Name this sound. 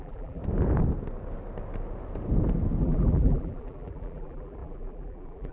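wind noise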